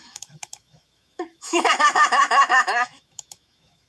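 Scattered mouse clicks and computer-keyboard taps. A short burst of a voice in repeating pulses, about a second and a half long, comes in the middle and is the loudest sound.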